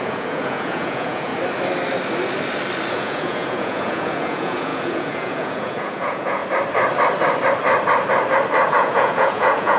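Steady background noise of a model railway exhibition hall. About six and a half seconds in, a louder pulsing tone starts, at about two and a half pulses a second, and keeps going.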